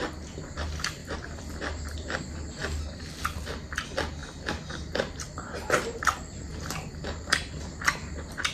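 A person chewing chicken curry close to the microphone: irregular wet mouth clicks and smacks, one to three a second, over a low steady hum.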